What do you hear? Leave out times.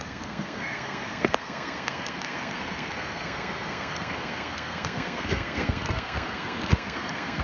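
Sea surf breaking on a beach: a steady rushing noise of waves, with a few sharp clicks and knocks.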